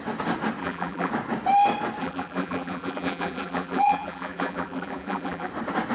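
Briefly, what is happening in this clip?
Steam-hauled heritage train running at speed, heard from an open carriage window as a steady, rapid rhythmic rumble and clatter.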